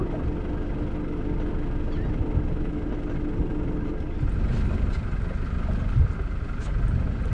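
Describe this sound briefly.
Wind rumbling on the microphone aboard a small open skiff.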